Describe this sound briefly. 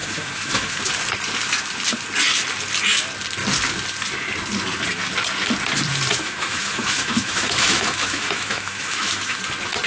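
Three-week-old poodle puppies playing: short, sharp yips.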